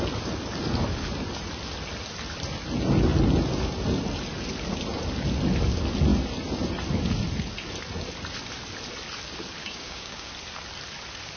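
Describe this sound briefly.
Thunderstorm: steady rain hissing, with rolling thunder.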